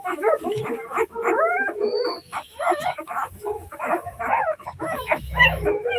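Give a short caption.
Newborn puppies squeaking and whimpering: a steady run of short, high cries, many of them rising in pitch.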